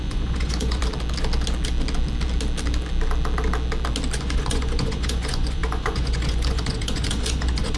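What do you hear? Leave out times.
Typing on a computer keyboard.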